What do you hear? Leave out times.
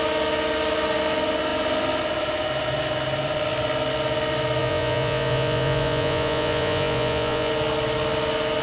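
Scale radio-controlled AS350 model helicopter in flight: a steady high whine from its motor and gears over the chop of the rotor blades.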